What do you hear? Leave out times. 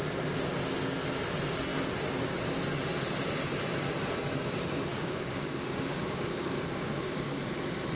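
Airbus A380's four Engine Alliance GP7200 turbofans running at taxi thrust as the jet rolls slowly past. The sound is loud and steady, a low hum with a faint high whine over it.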